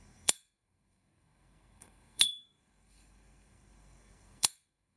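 S.T. Dupont Ligne 2 gas lighter's hinged metal lid being snapped open and shut: three sharp metallic clicks about two seconds apart, the middle one ringing on briefly with the high 'ping' the model is known for.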